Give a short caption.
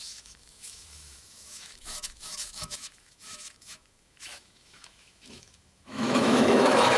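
Abrasive rubbing and scraping on the rusty steel cleaver blade. A short burst of rubbing comes first.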